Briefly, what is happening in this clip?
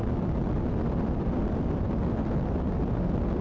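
Subscale rocket engines hot-firing on a test stand: the exhaust makes a loud, steady, deep rushing rumble that holds level throughout.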